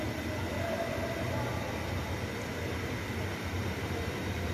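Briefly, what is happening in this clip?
Large industrial drum fan running steadily close by: a constant rushing noise with a low hum.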